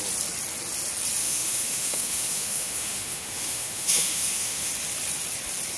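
Trout fillets sizzling in hot oil in a skillet over a campfire: a steady frying hiss.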